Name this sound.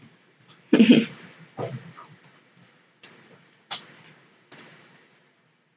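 mouse click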